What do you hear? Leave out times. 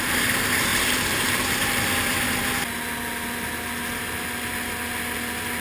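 ATV engine running steadily while riding, over a constant rush of tyre and wind noise.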